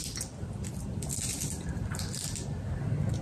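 Close-up crunching of raw lettuce being chewed, in three short crackly bursts about a second apart.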